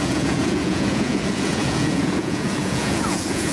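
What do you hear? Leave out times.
Freight cars of a garbage train rolling steadily past, a loud continuous rumble and rattle of steel wheels on the rails.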